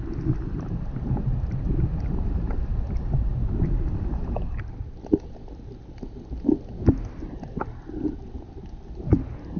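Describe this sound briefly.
Muffled underwater sound picked up by a submerged GoPro Hero5 Black: a steady low rumble of moving water with scattered clicks and knocks.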